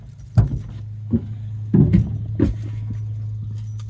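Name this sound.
metal hardware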